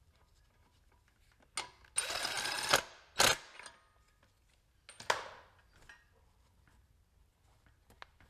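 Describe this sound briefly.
A ratchet turning a spark plug socket on an extension to run in and tighten a new spark plug on a Honda GC160 engine.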